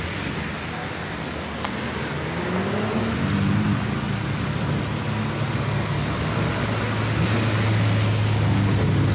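BMW cars driving past and accelerating away, their engine notes rising and falling. Near the end a steady, loud engine drone builds as a BMW Z3 M Coupé with a straight-six engine goes by.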